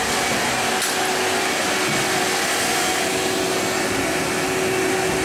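Steady, loud whooshing hiss with a constant hum, like a fan or small motor running without change.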